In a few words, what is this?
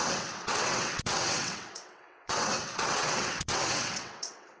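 pistol gunshot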